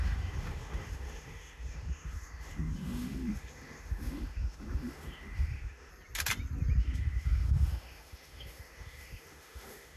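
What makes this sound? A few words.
lions and hyenas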